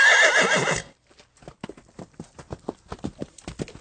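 A horse whinnies for about a second, a wavering high call, then its hooves clip-clop in quick, even beats, about four or five a second, growing louder toward the end.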